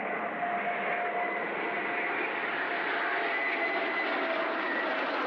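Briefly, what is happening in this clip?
Jet engines of a formation of a large twin-engine transport jet and four Eurofighter Typhoons flying low overhead: a steady roar that grows brighter as the formation comes closer.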